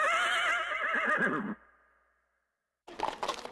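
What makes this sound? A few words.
horse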